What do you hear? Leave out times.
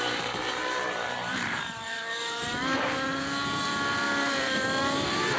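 Nitro glow engine of a Rave ENV 90 RC helicopter running hard in aerobatic flight, its high buzz wavering up and down in pitch as throttle and load keep changing.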